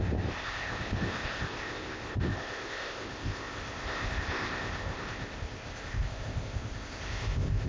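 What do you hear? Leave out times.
Typhoon wind blowing hard in gusts with heavy rain, buffeting the microphone.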